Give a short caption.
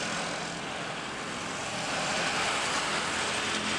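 Jet engine noise from an Airbus A320neo with CFM LEAP-1A engines as it touches down and rolls out on the runway. It is a steady rush with a faint whine, swelling and easing several times.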